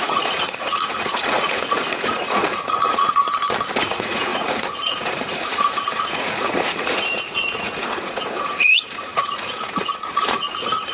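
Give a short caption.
A hunting dog's bell ringing unevenly and continuously as the dog works through dense bramble cover; the ringing shows the dog is still moving.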